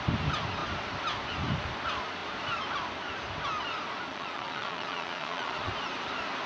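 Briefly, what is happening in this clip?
Many gulls calling over and over, short falling cries overlapping one another, over a steady hiss of surf and wind.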